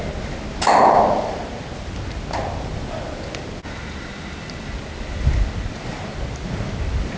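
A single sharp clink of something hard being struck, with a short ringing tail, followed by a much fainter click about two seconds later.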